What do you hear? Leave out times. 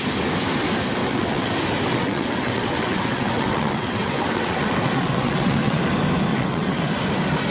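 Union Pacific manifest freight train's cars rolling past close by, a steady loud noise of steel wheels running on the rails that does not let up.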